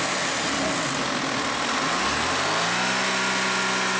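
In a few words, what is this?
car engine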